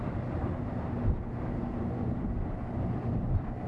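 115 hp outboard motor running steadily at planing speed, mixed with wind on the microphone and a few low thumps of the hull on the water.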